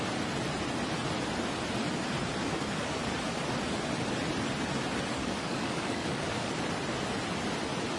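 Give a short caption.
Waterfall and rock cascades rushing steadily, an even, unbroken hiss of falling water.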